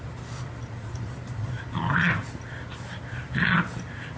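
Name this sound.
dog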